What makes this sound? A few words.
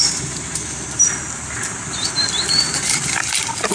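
leaf rustling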